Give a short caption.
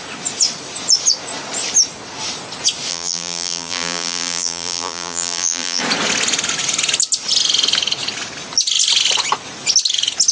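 Squirrel monkeys chirping: many short, high calls that slide down in pitch, over a steady high insect hiss.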